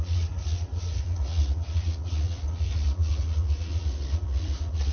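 A hand smearing and rubbing wet mud over a clay cooking stove to re-coat it, in even rubbing strokes about twice a second. A steady low hum runs under the strokes.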